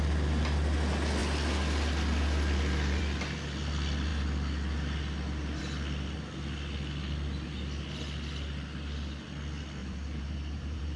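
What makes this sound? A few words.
train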